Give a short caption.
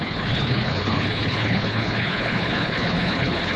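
Vehicle engine running steadily while driving at low speed, heard from aboard, with road noise.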